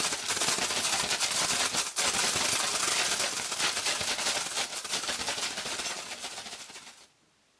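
Home-made Foley effect for a flock of bats' wings flapping, made with a household object: a dense, rapid fluttering clatter that fades away and stops about seven seconds in.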